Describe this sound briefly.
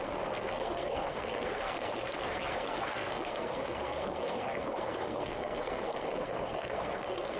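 Steady, fairly faint bath water trickling and lapping, an even sound with no pauses.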